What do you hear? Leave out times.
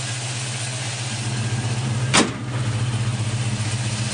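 1972 Chevrolet pickup's engine idling steadily.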